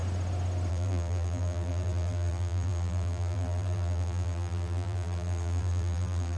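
Insects, crickets by the sound of it, trilling in a fast, even, high-pitched pulse that breaks off briefly about five seconds in and again near the end, over a steady low hum.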